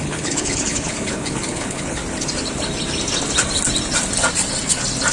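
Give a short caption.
Dog panting steadily.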